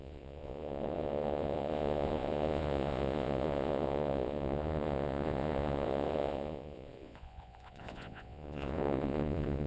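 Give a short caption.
Wind rushing over an action camera's microphone on a paraglider in flight.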